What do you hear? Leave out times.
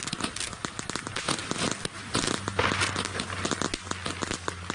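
Fireworks crackling: a dense, uneven stream of small sharp cracks and pops, with louder bangs scattered through.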